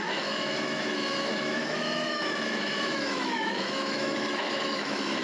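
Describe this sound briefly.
Electric sail furler motor running steadily as the headsail comes in.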